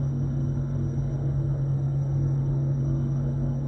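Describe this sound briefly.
A steady low hum from a household machine.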